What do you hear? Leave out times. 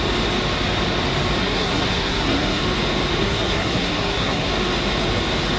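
Steady jet aircraft engine noise: a high whine over a rumble, which changes abruptly in level and tone a few times.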